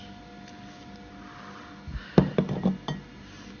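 A quick run of clinks and knocks, about a second long and a little past halfway, as a large sea snail shell is handled against a glass plate.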